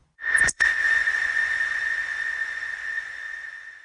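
Broadcaster's logo sting: a short rising whoosh, a sharp hit, then one high ringing tone that fades out over about three seconds.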